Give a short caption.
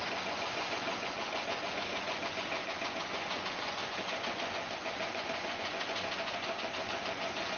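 Cat 330D L excavator's diesel engine running steadily as it digs and loads broken concrete, a constant hum over a fast, even pulse.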